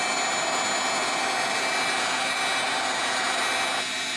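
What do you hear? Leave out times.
Craft heat gun blowing steadily, drying the wet stain layer on a paper playing card.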